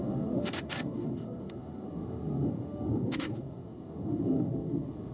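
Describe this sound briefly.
Low rumble that swells and fades, with a camera shutter clicking.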